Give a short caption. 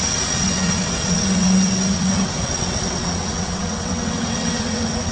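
A power tool running continuously in a stone-carving yard: a high whine that dips in pitch now and then over a lower hum and steady noise.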